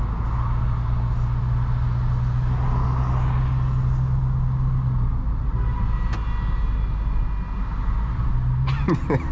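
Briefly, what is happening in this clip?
Dodge Charger Daytona 392's 6.4-litre HEMI V8 running at low revs on light throttle in slow traffic, a steady low rumble heard from inside the cabin, its pitch stepping up and down slightly with the throttle.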